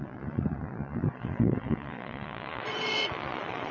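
Road traffic on a highway: a steady low rumble of vehicles, with a brief high-pitched tone about two and a half seconds in.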